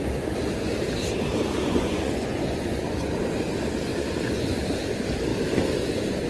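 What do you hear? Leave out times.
Steady rushing of a shallow river running over a riffle.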